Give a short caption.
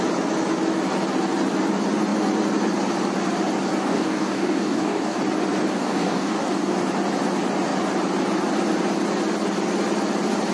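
Boat's inboard marine diesel engine running loud and steady, heard up close in the engine room. The engine is being pushed hard to drive a grounded, overloaded boat, and the owner fears it is close to breaking.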